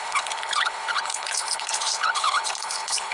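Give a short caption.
Kimchi being packed by plastic-gloved hands into a stainless steel pot: many small squeaks and wet squelches.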